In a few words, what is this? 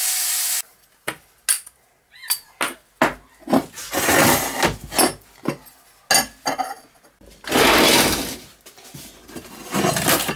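lathe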